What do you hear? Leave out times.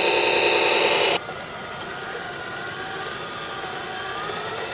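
Radio-controlled model Liebherr 634 crawler loader running, a mechanical whine from its drive whose pitch rises and falls as it pushes and scoops sand.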